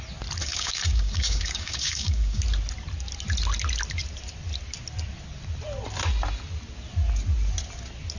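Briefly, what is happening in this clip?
Hands washing small fish in a steel bowl of water: irregular splashing, sloshing and dripping as handfuls are lifted, rubbed and dropped back, over low dull thumps.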